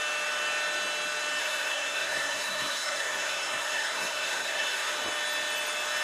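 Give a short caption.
Container crane machinery running steadily.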